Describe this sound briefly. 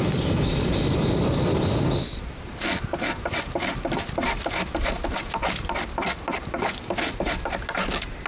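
A knife shaving curls off a branch to make a feather stick: runs of rapid, sharp scraping strokes with short pauses.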